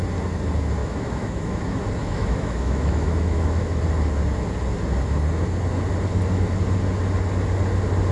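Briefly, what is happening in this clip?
Car cabin noise while driving: a steady low rumble of engine and tyres on the road, dipping slightly now and then as the car takes the curves.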